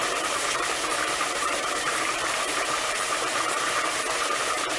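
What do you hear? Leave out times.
Ham hocks at a rolling boil in a pot with its glass lid set ajar: steady bubbling with many small pops.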